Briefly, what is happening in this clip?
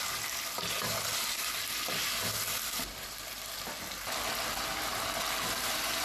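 Boneless chicken pieces sizzling in hot oil in a nonstick pot, turned with a wooden spatula that scrapes and knocks against the pan now and then.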